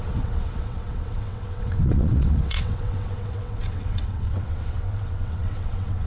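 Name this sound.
machine hum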